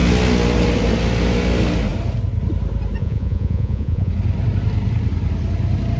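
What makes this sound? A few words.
UTV engine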